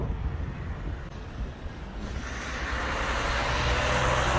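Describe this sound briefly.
Street traffic rumbling.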